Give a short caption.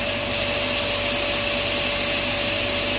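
Table saw with sliding table running steadily, its circular blade spinning with a constant whine over an even drone, while small wood pieces are cut.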